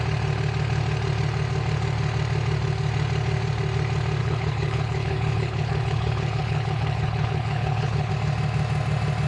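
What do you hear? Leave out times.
2005 Dodge Ram 2500's 5.9-liter Cummins inline-six turbodiesel idling through its exhaust and muffler bypass, a steady, rapidly pulsing note.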